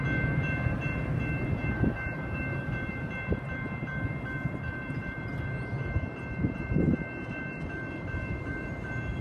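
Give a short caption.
Metra commuter train rumbling as it pulls away, fading out, with a few knocks along the way.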